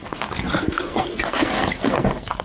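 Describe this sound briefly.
Close-miked crunching of matcha-dusted shaved ice as it is bitten and chewed, a dense irregular crackle of sharp snaps throughout.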